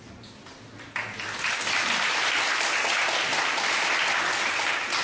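Audience applause, starting about a second in and holding steady.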